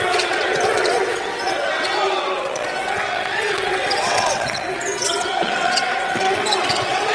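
Basketball being dribbled on the hardwood court in live play, amid a steady background of many overlapping voices from players and spectators.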